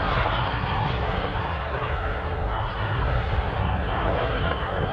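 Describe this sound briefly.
Ryanair Boeing 737 MAX 8's jet engines on the landing roll just after touchdown.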